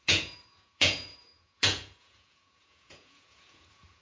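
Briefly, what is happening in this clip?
A long butcher's knife chopping through a rack of ribs.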